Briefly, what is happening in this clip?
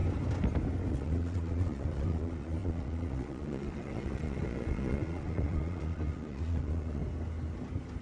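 Side-by-side UTV engine running as it drives a rough trail, with knocks and rattles from the machine bouncing over the ground.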